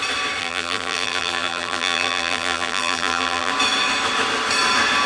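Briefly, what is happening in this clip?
A train approaching, a regular beat of knocks growing slowly louder.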